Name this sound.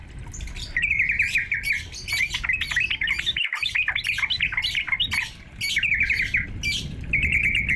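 songbird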